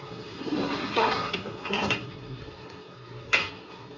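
A metal ladle stirs and scrapes bitter gourd pieces frying in the masala in an open pressure cooker pot, with a couple of scraping strokes. About three and a half seconds in comes one sharp clink of metal on metal.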